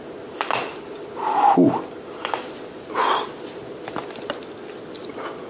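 A man cracking his own neck: a sharp pop about half a second in, a short falling groan, then a few smaller clicks and pops.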